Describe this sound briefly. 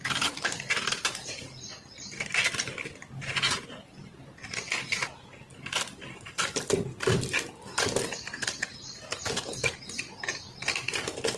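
Small knife blade carving and scraping a dry, crumbly block of remolded soap: irregular crisp crunches and scrapes, some sharper and louder than others.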